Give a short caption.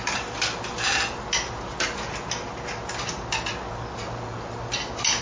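Ratcheting screwdriver clicking in irregular runs, with short pauses, as a wood screw is driven by hand through a pilot hole into a wooden leg.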